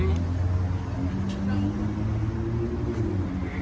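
A motor vehicle engine running close by: a steady low hum whose pitch creeps slightly upward, loudest at the start.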